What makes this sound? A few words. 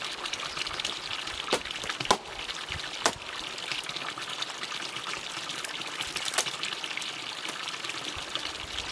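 water, hatchet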